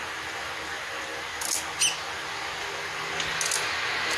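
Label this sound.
chickadee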